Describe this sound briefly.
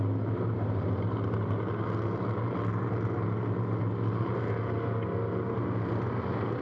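Cracker box racing boats running flat out in a pack, a loud, steady engine drone carried across the water.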